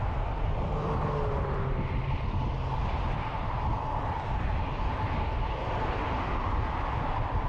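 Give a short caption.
Wind buffeting the microphone of a moving bike, over the rush of traffic on the freeway alongside, with a thin steady whine underneath.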